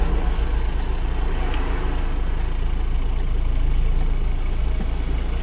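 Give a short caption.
Engine and road noise from inside the cabin of a diesel car driving in city traffic: a steady low rumble.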